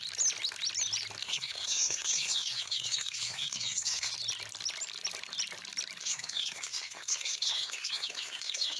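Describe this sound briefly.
Small songbirds chirping and trilling in a dense run of short, quick notes over the steady rush of flowing water.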